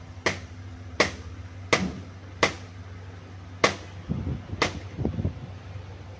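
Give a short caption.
Claw hammer tapping the metal crimp tabs along a Proton Saga radiator's header, closing them down to clamp the tank tight.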